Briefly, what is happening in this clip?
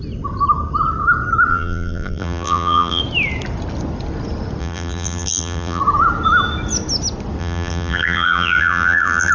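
Wild songbirds chirping and singing: short chirps and quick falling whistles over a steady high hiss.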